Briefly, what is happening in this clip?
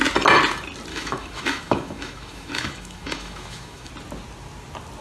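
Plates and cutlery clinking and tapping during eating, with chewing.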